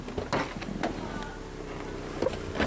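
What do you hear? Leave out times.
Subaru Forester's 2.5-litre petrol flat-four running faintly and steadily, with four short clicks and knocks from the driver's door being unlatched and swung open.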